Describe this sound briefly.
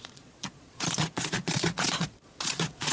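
Slime being squeezed and kneaded by hand: sticky crackles, pops and squelches.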